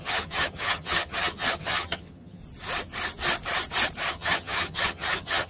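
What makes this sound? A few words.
handsaw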